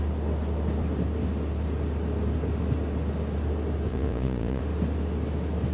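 Steady running noise of a diesel multiple-unit passenger train, heard from the open doorway of the moving coach: an even low rumble with no horn or sudden knocks.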